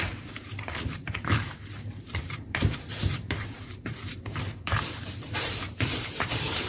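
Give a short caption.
Green plastic rice paddle stirring and scraping crumbly fishing-bait dough around a plastic bowl, a run of quick, irregular scrapes and taps.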